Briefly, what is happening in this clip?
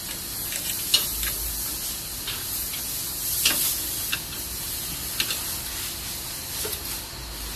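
Irregular light clicks and taps of a plastic engine underbody cover being pushed into place under the car and its retainer fasteners fitted back in by hand, with a couple of dull low thumps, over a steady hiss.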